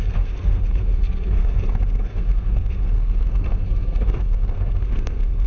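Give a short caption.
Motorboat running steadily at speed: a constant low engine drone with wind rushing over the microphone.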